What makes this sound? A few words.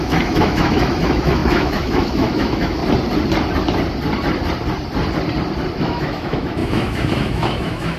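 steam train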